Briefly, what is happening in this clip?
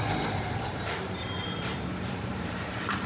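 Steady low hum of a vehicle engine running.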